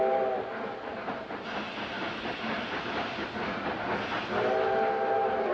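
Steam locomotive whistle sounding several tones at once: a short blast at the start and a longer blast about four seconds in, over the steady rumble and clatter of a train rolling on the rails.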